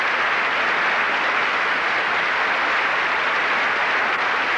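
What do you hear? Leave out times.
Large theatre audience applauding steadily and without a break: a long ovation.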